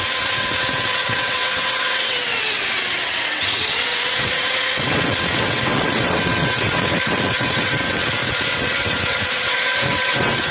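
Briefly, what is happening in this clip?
A few faint clicks.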